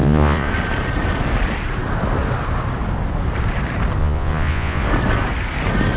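Airflow rushing over the microphone of a paraglider's harness camera in flight, a steady gusty buffeting that swells about half a second in and again at the end.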